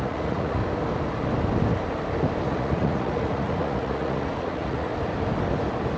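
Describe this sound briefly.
Motor scooter running at a steady cruising speed, its engine humming evenly, with wind and road noise from riding.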